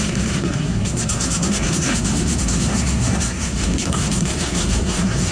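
Felt-tip marker scratching over paper in quick back-and-forth strokes, colouring in a drawing.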